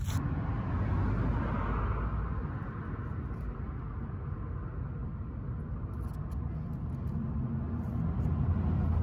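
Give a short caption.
Outdoor road traffic.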